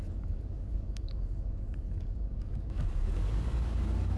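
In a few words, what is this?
car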